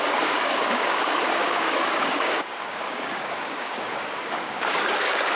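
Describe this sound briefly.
Shallow river water rushing and babbling over rocks, a steady noise whose loudness jumps abruptly up or down several times.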